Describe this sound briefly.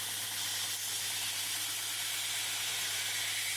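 Belt grinder running with a steady motor hum while a hardened damascus steel blade is ground flat on a 120-grit belt, giving a steady abrasive hiss.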